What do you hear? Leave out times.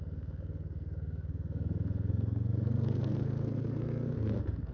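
2013 Honda CB500X's parallel-twin engine running through a Staintune exhaust as the bike is ridden.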